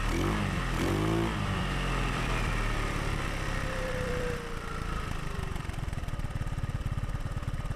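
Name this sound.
scooter engine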